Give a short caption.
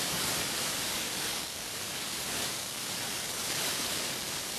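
Steam hissing loudly and steadily from Bulleid Battle of Britain class Pacific 34067 Tangmere as it moves off, steam escaping low around its cylinders.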